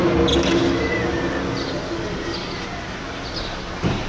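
The so-called strange sky sound: a low, steady, many-toned droning groan heard over a city from an apartment balcony, easing off through the middle and starting to swell again near the end. Faint bird chirps sound a few times in the middle.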